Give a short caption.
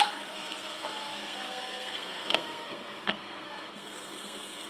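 Ridge gourd and shrimp curry simmering with a steady sizzle in a nonstick pan, broken by four sharp clicks.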